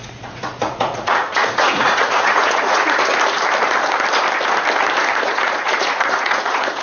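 Audience applauding: scattered claps that swell into steady applause about a second or two in, then die away near the end.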